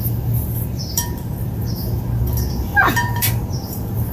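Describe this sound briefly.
Small birds chirping repeatedly in the background over a low steady rumble.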